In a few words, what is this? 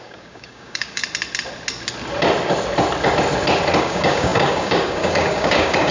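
knocking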